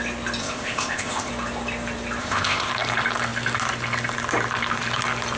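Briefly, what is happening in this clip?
Hot water poured in a thin stream from a gooseneck kettle onto coffee grounds in a paper filter, with soft crackling and dripping.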